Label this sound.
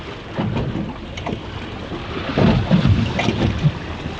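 wind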